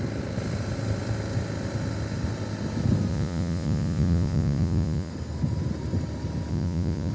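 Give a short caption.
Motorcycle under way.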